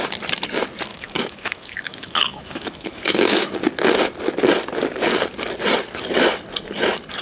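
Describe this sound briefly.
Close-miked chewing of crisp purple sweet potato and potato chips: a dense, irregular run of crunches that keeps going.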